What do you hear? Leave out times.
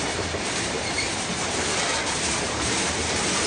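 Freight cars of a CSX train rolling steadily past close by: a constant rumble of steel wheels on rail with clickety-clack over the rail joints and brief high squeaks here and there.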